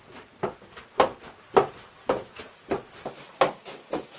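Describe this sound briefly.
Water-powered wooden fulling mill (pivă).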